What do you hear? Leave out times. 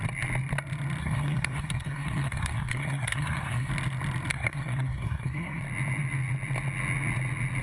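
Steady low rumble of wind and road noise from a moving bicycle, picked up through a bike-mounted camera, with scattered small knocks.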